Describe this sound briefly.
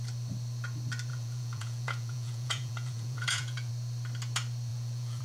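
Small plastic and aluminium curtain-track parts being handled and set down on a wooden table: scattered clicks and clacks.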